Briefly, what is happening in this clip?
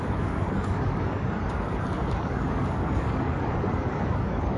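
Steady, low rumble of traffic noise under an elevated highway overpass.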